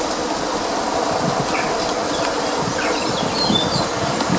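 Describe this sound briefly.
Honeybees buzzing at a busy hive entrance, a steady hum with short passing buzzes as foragers fly in and out.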